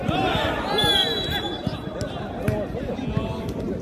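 Overlapping shouts and chatter of many voices across an outdoor jokgu ground, with a few sharp thumps of a ball being kicked or bouncing in the second half. A brief high steady tone sounds about a second in.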